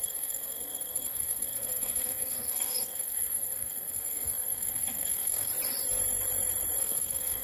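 Automatic loop-headband face mask making machine running: a steady high-pitched whine and hiss, with a short sound repeating about every three seconds.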